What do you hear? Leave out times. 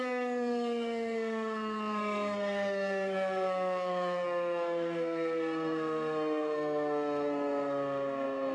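Fire brigade alarm siren sounding the call-out: its tone falls away.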